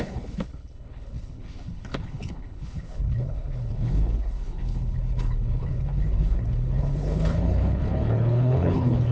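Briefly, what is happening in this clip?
Hands knocking and rubbing on the interior door trim of a Mitsubishi Space Star: a run of sharp taps and a scraping rub over a low idling rumble.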